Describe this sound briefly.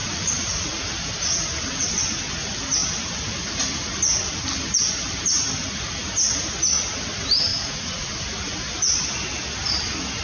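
A bird chirping: short high notes, each falling in pitch, about fifteen of them at irregular intervals, over a steady background hiss.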